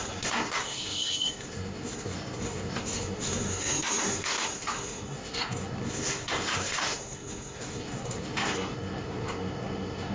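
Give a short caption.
Small plastic rattle ball for cats being tossed about and knocked against a wire cage by a pet raven.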